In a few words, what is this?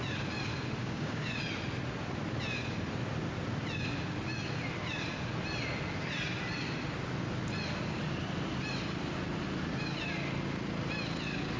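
animal calls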